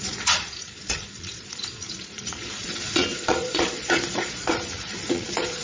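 Chopped onion sizzling steadily in hot oil in a metal pot as it is sautéed. There are two sharp knocks about half a second in, then from about halfway a metal spoon stirs and scrapes against the pot in a run of clicks that ring briefly off the metal.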